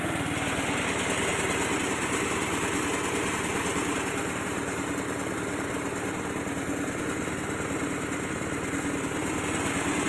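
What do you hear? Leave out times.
8.5 hp single-cylinder diesel engine running a multipurpose chopper-grinder under load, a loud steady engine beat mixed with the grinding of material through the mill.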